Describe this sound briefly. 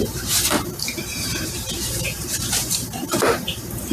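A person eating grilled steak by hand, close to the microphone: irregular wet chewing and lip smacks.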